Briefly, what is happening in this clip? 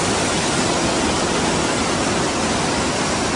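Floodwater rushing in a torrent down a street, a loud steady rushing noise with no let-up.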